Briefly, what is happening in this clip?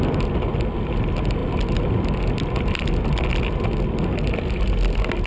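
Bicycle riding along a tarmac path.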